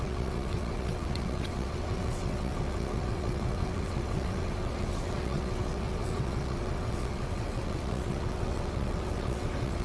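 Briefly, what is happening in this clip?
Diesel engine and drivetrain of a Volvo B7LA articulated bus, heard from inside the passenger cabin.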